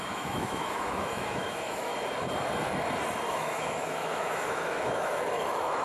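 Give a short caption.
Jet engines of a four-engined Cubana Ilyushin Il-96 airliner running as it moves slowly on the runway.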